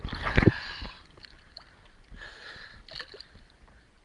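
Seawater splashing and sloshing around a camera held at the surface by a swimmer, in two bursts: a louder one in the first second with a few knocks, and a softer one about two seconds in.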